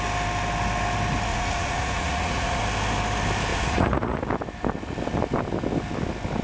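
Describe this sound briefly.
Engine of a caged driving-range tractor running steadily as it tows a golf ball picker, with a thin steady whine over the hum.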